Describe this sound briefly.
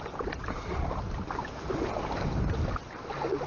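Sounds of a plastic fishing kayak on the water: low wind rumble on the microphone with scattered small knocks.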